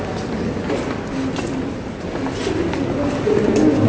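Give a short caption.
Indistinct voices murmuring in the background, with a few sharp clicks.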